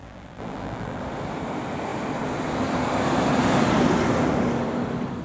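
A heavy goods lorry passing close by, with engine and tyre noise swelling to a peak about three and a half seconds in and then fading, a steady low engine note under it. The sound comes in abruptly about half a second in. Wind buffets the microphone throughout.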